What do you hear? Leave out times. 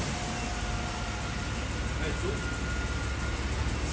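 A 1991 Cadillac Fleetwood's V8 is started.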